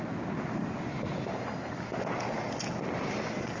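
Wind rushing on the microphone outdoors, with a few faint scattered clicks and pops.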